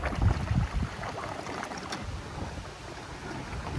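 A crowd of koi thrashing and splashing at the pond surface as they jostle for food, a busy patter of small splashes.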